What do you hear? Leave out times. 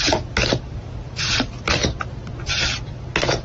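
Pokémon trading cards being flipped through by hand: faint, brief swishes and light taps of card stock sliding over card, one after another.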